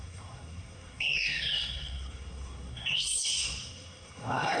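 Baby monkey giving three high-pitched cries: a falling one about a second in, a rising-and-falling one about three seconds in, and another rising-and-falling one near the end.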